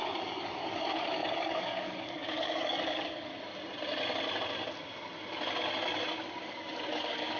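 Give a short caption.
OO gauge Class 37 model diesel locomotive's factory-fitted sound decoder playing its English Electric diesel engine sound through a small onboard speaker as the locomotive runs in with its train.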